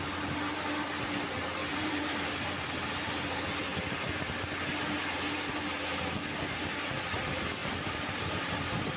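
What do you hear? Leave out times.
Komatsu PC200-8 excavator's diesel engine running steadily on its test run after injector replacement, with a steady whine over the engine noise.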